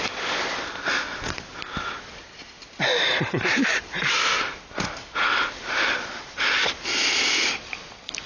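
A run of short sniffs and nasal breaths close to the microphone, one every second or so, with a brief vocal sound about three and a half seconds in.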